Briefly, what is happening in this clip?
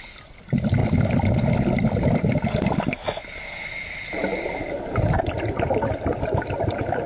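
Scuba regulator exhaust bubbles rumbling and gurgling underwater in long bursts with quieter gaps between, the rhythm of a diver's breathing.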